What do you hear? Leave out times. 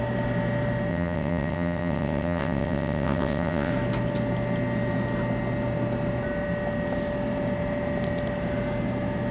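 Steady electrical hum with a few faint ticks scattered through it.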